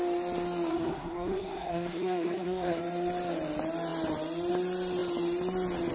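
A small motor running steadily, its pitch wavering slightly up and down.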